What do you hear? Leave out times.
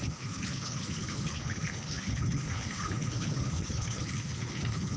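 Rain falling steadily, a continuous wash of noise with a heavier low rumble underneath and a couple of brief low thumps.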